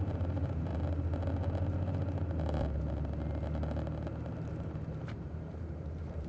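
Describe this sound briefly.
Detroit Diesel Series 60 engine of an MCI D4000 coach, heard from on board, running steadily.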